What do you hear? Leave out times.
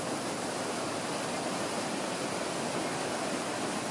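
Iguazu Falls, huge volumes of water plunging, making a steady, unbroken roar.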